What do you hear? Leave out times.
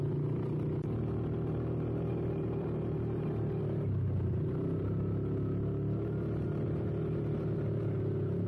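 ATV engine running while being ridden, its pitch rising and falling with the throttle.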